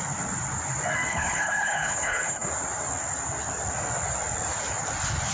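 A rooster crows once, starting about half a second in and lasting about a second and a half. A steady high thin whine and a low noise sit underneath throughout.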